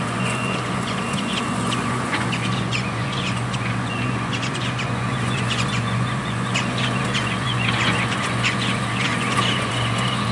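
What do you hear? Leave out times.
Steady low engine hum of a loader working in the distance.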